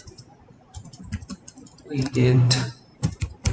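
Typing on a computer keyboard: keys clicking in short, irregular runs as a sentence is typed.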